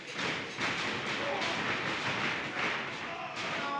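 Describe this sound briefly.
Repeated thuds of pro wrestlers' strikes and bodies hitting the ring canvas, under steady crowd shouting.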